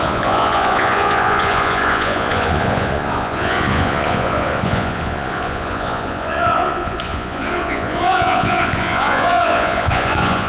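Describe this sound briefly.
Volleyball rally.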